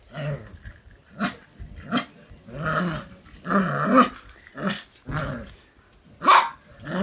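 English Cocker Spaniel puppy growling in play while tugging on a rope toy. It gives two longer growling bouts, with short sharp yaps between them; the loudest yap comes near the end.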